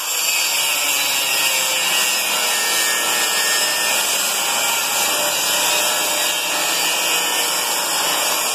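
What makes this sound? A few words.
angle grinder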